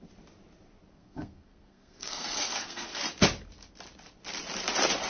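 Clear plastic garment packet crinkling as it is handled and set down, starting about two seconds in, with one sharp tap about halfway through.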